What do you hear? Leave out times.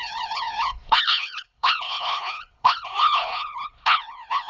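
Cavalier King Charles spaniel puppy crying after his vaccination shots.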